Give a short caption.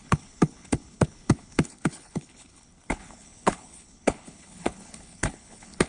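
Repeated chopping blows of a blade into wood.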